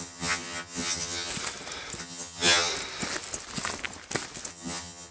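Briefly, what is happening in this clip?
Footsteps of a person walking along a dirt forest path: a long run of soft steps.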